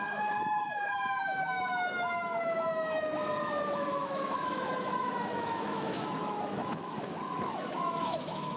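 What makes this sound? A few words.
siren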